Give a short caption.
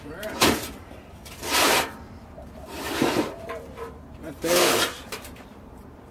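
Refractory mix being worked onto a propane forge shell with a hand tool.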